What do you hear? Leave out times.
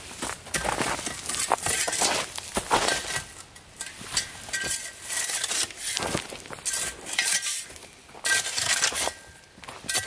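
Steel pick striking and prying at rocks in stony ground to dig out an embedded rock.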